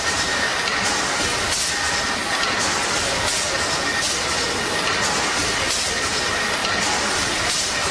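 Triple-expansion steam pumping engine running steadily: a continuous mechanical clatter with a swish of steam that repeats roughly every half second, over a thin steady whistle.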